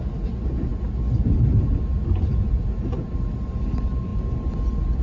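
Acela Express running at speed, heard inside the passenger car: a steady low rumble of wheels and track, with a faint steady whine and a few light clicks.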